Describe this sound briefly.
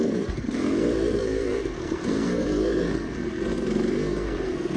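Dirt bike engine, heard from on the bike, revving up and falling back over and over as the rider works the throttle along a winding trail.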